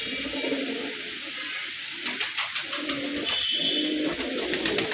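Domestic pigeons cooing, low rolling coos repeating throughout. A run of sharp clicks comes in the middle, and a brief high squeak about three and a half seconds in.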